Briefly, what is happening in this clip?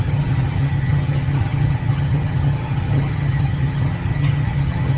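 Hotpoint Reversomatic 9327 vented tumble dryer running on its low heat setting: a steady low rumble of the motor and turning drum. Faint light ticks come through now and then.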